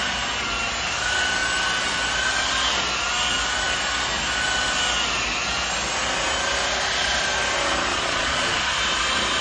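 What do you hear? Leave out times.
Electric rotary buffer running steadily as it spins a wool pad loaded with cutting compound across a painted steel hood, a heavy-cut pass on single-stage paint. A steady motor whine wavers slightly in pitch as the pad is worked.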